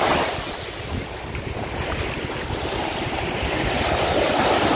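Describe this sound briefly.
Small waves breaking and washing up a sandy beach, the rush of foam swelling and fading in turn, with wind rumbling on the microphone.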